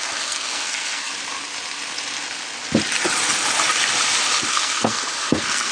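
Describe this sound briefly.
Mushrooms, onion and chicken sizzling in a frying pan just after crème fraîche is poured in. The sizzle eases a little mid-way.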